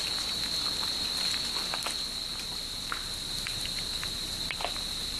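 Sparse crackles and pops from a lava flow burning into forest vegetation, with one sharp, loud pop about four and a half seconds in. A steady high-pitched tone sounds under it throughout.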